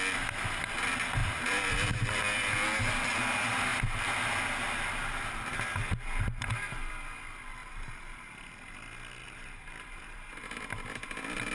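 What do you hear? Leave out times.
Dirt bike engine revving hard under throttle, its pitch rising and falling through the gears, with wind rushing over a helmet-mounted microphone.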